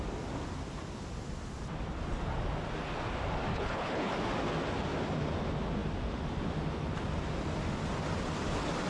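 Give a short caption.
Ocean surf breaking below a pier, mixed with wind buffeting the microphone.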